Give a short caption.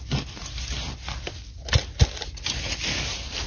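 Loose soil and dry bamboo leaves are scraped and tossed back into a hole dug for a bamboo shoot. There is crunching and rustling of dry litter with scattered sharp knocks.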